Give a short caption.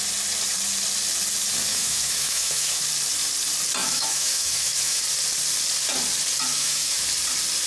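Flour-dredged pheasant breasts sizzling steadily in clarified butter in a stainless steel sauté pan. A handful of sharp clicks come from a metal meat fork knocking the pan as the pieces are turned.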